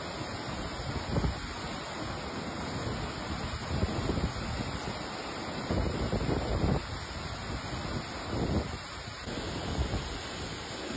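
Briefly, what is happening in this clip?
Old Courtallam waterfall in heavy flood: a steady rushing of water pouring down the rock face into the bathing pool, with uneven low rumbling surges.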